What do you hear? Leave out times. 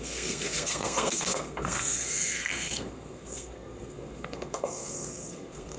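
Glossy magazine paper rustling and sliding as a page is turned and a fold-out poster spread opened.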